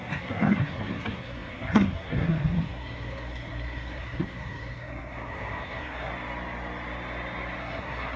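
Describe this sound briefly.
Remote-controlled water-change pump running steadily as it sucks tank water and bottom debris up through a PVC pipe worked along the aquarium floor.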